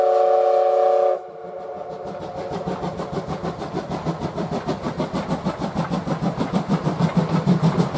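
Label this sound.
steam train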